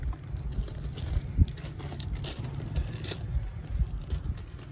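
Irregular crunching and scraping of loose gravel underfoot, with a sharper click about one and a half seconds in, over a steady low rumble of wind on the microphone.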